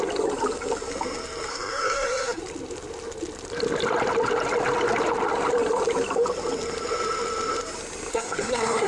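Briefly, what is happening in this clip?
A scuba diver breathing through a regulator underwater.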